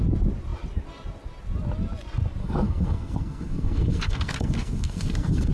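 Wind buffeting an outdoor microphone: an irregular, gusting low rumble with soft thumps, and faint distant voices now and then.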